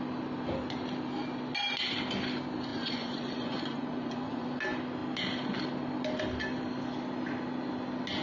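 Metal spoon clinking and scraping against a steel kadhai as boiling milk is stirred: a handful of sharp, separate clinks, one ringing briefly about one and a half seconds in, over a steady low hum.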